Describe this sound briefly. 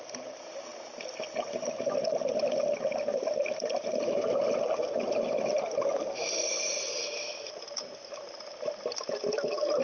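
Scuba diver breathing through a regulator.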